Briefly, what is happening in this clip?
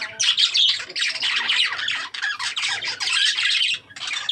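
A group of budgerigars chattering and squawking without pause, a dense mix of quick chirps and warbles.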